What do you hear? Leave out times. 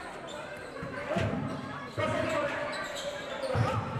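A basketball bouncing on the court during play, with people shouting over it.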